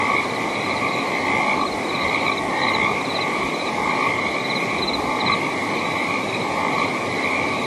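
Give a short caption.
A steady chorus of frogs calling.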